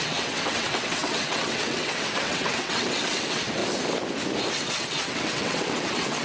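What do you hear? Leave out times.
Coal hopper cars of a unit coal train rolling past on steel wheels: a steady, loud rumble of wheels on rail with continuous clickety-clack.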